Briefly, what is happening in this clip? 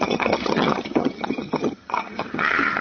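Loose old bricks being worked out of a bricked-up doorway: a quick run of scrapes, knocks and clinks of brick against brick and falling rubble.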